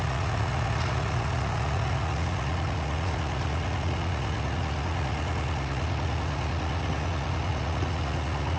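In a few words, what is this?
tractor engine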